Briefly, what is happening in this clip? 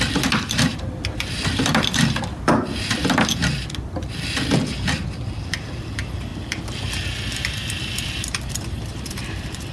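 LEGO Mindstorms EV3 robot's motors whirring as it drives across the competition table.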